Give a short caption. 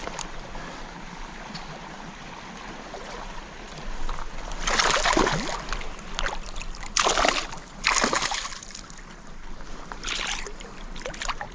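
Steady rush of a trout stream's flowing water.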